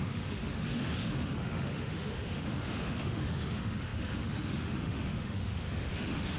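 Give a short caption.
Double-stack container freight cars rolling past close by.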